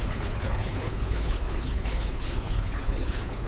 berlin: liberdastraße - the city, the country & me: construction site for a new supermarket
construction works
the city, the country & me: may 29, 2012